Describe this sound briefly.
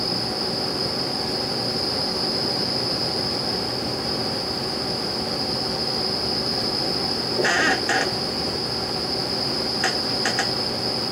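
A steady, faint, high-pitched whine or trill sounds on one unchanging note.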